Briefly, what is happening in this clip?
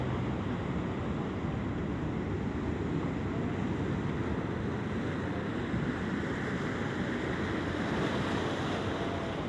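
Ocean surf breaking and washing over the boulders of a rock jetty.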